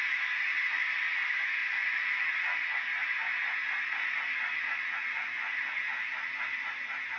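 Sound-decoder steam engine effects from a model Ivatt 2MT: a loud, steady steam hiss. From about two and a half seconds in, soft exhaust chuffs at roughly three a second come through as the hiss eases.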